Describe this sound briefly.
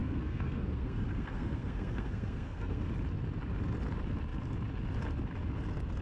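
Loud, steady wind rumble on the microphone mixed with a running vehicle's noise, as on a moving vehicle.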